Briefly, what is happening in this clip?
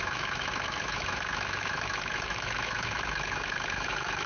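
Mercedes-Benz W124 250D's five-cylinder diesel idling steadily.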